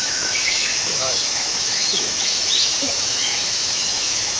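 Steady, high-pitched chorus of insects chirring in the evening greenery, with faint voices talking briefly in the middle.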